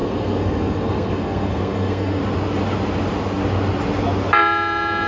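Steady hum of an E235-series Yokosuka Line electric train standing at the platform. About three-quarters of the way through, a loud pitched tone with many overtones starts suddenly and rings on.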